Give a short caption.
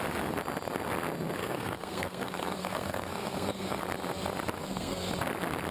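DJI Phantom quadcopter's electric motors and propellers whirring in flight, heard up close from the camera mounted on the drone itself. The pitch of the hum drifts up and down as the throttle changes.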